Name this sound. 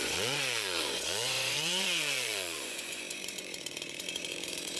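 chainsaw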